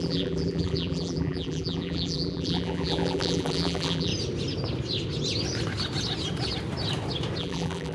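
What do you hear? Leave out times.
Pigeons bathing in a shallow tray of water, flapping their wings and splashing, with pigeons cooing steadily throughout.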